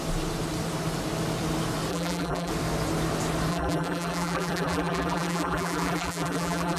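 Steady hiss with a low hum from the shop kitchen's equipment, with a couple of light clicks near the end as metal tongs lay lettuce on the wrap.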